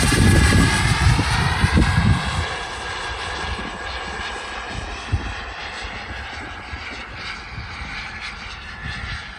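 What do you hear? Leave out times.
Jetcentral 90N model turbojet on a 3.5 m Fox glider making a pass.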